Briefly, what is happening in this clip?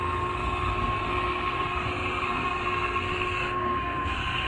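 A shop-vac-powered upholstery extractor running steadily with a high motor whine while its clear hand tool is drawn across a wet fabric couch cushion, sucking up cleaning solution.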